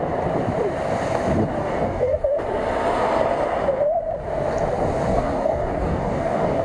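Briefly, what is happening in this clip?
Mitsubishi L200 pickup engine working hard while its tyres churn through mud and water, under a steady rush of wind on the microphone.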